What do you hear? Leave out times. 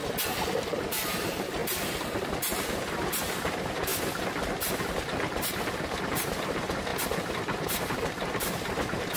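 Restored wooden winnower running.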